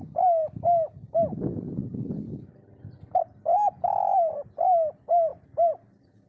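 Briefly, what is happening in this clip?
A spotted dove cooing, in the loud 'kuk 3' style prized by Indonesian keepers.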